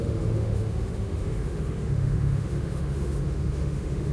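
An engine running steadily, a continuous low rumble.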